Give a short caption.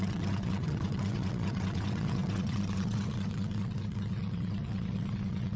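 Off-road competition car's engine idling steadily with a low, even drone.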